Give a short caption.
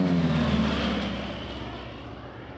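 Republic P-47D Thunderbolt's 18-cylinder Pratt & Whitney R-2800 radial engine and propeller in a low, fast flyby.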